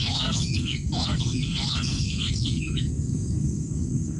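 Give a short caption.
Jungle bush quail calling.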